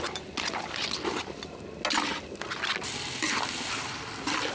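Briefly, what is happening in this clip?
Stir-frying in a wok over a fire: food sizzling while a metal spatula scrapes and knocks repeatedly against the wok.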